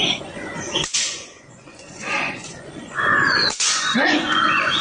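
Two sharp single pops, the first about a second in and the second about three and a half seconds in: pop-pop snap crackers, small paper twists of grit with a pinch of explosive, bursting as they are thrown onto the ground.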